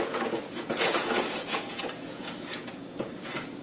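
Folded paper slips rustling inside a cardboard beer case as a hand rummages among them and draws one out. The loud shaking stops right at the start, leaving a few faint, scattered rustles and ticks.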